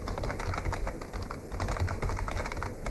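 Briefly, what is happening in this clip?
Typing on a computer keyboard.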